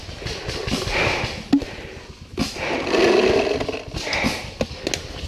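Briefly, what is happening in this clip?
Paintball marker firing, most likely the player's own Tippmann: sharp shots scattered throughout.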